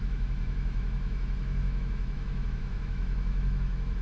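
Car engine idling, heard from inside the cabin: a steady low rumble.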